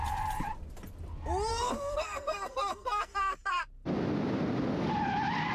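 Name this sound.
car tyres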